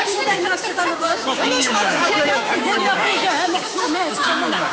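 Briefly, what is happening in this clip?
Several people talking over one another at once, a loud tangle of overlapping voices in a large indoor hall.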